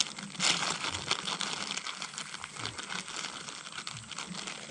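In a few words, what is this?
rustling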